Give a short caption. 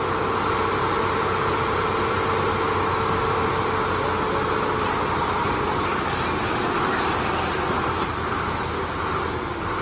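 FAW Liute dump truck's diesel engine running steadily under load with a steady whine as its hydraulic hoist lifts the loaded tipper bed to dump.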